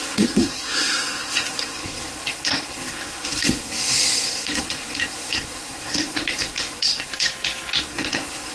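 Steel gears and shaft of a Boxford lathe's lead screw gearbox clicking and clinking against each other and the cast-iron housing as they are eased into place by hand: scattered sharp metal clicks with a louder knock about half a second in, coming closer together in the last few seconds. A faint steady hum runs underneath.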